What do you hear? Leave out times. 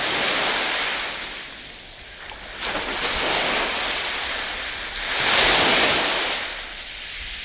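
Sea surf washing onto a beach.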